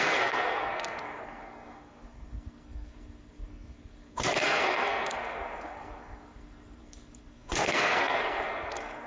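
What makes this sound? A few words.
revolver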